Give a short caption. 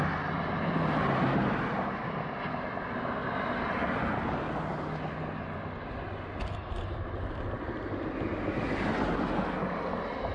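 Highway traffic going past a bicycle on a road shoulder: several vehicles swell up and fade away one after another, over continuous road and wind noise.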